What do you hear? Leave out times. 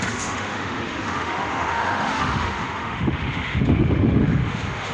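Footsteps and camera handling noise over a steady background of vehicle noise.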